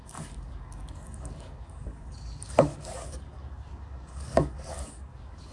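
Large kitchen knife slicing raw beef liver on a thick wooden cutting board: soft cutting sounds, with the blade knocking sharply on the board twice, about two and a half and four and a half seconds in.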